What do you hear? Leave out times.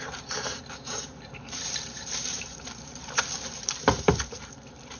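Close, wet eating sounds of someone chewing and sucking on soft-boned chicken feet in spicy broth: lip smacks, slurps and squelching, with small clicks and a few sharper knocks.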